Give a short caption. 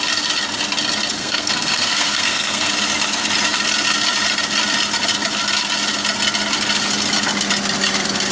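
A semi-trailer end-dump truck's diesel engine running steadily while the tipping bed spills crushed gravel out of the back onto the road, the stone pouring out in a continuous rasping rush.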